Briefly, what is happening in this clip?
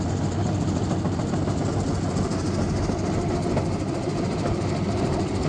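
Railcart's small engine running steadily, a continuous low drone at an even pitch and level.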